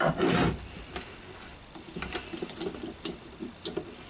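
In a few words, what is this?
hand tools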